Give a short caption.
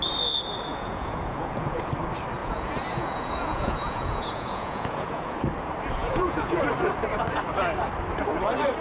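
Amateur football players shouting to each other across the pitch, with the knocks of the ball being kicked.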